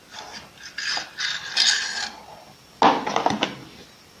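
Magazine of a Powerfix Profi hand staple gun being opened, its spring-loaded metal pusher rod sliding out with scraping and rubbing. A sharp metallic click about three seconds in, followed by a brief rattle.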